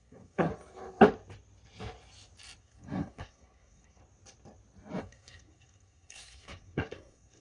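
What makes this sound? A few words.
LEGO bricks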